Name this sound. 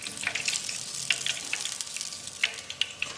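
frying food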